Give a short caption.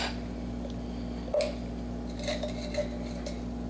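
Kitchenware being handled at a countertop.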